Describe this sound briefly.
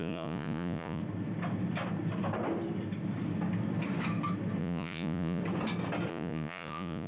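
Restaurant kitchen during service: a steady low hum under repeated clatter of pans, dishes and utensils.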